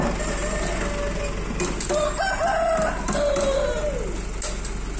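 Rooster crowing once: a long call that starts about two seconds in and falls away in pitch at its end. A few sharp clicks sound around it, the loudest near the end.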